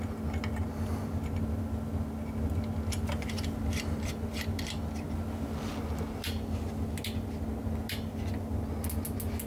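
Sharp, scattered clicks of a CB amplifier's front-panel push-button switches being pressed and its cables being handled, over a steady low electrical hum from the bench. About a second before the end, a buzzing sound with rapid, evenly spaced ticks comes in.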